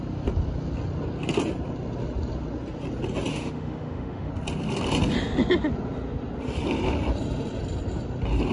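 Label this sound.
footsteps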